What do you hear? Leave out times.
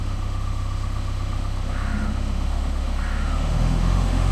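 Heavy diesel machinery engine running steadily.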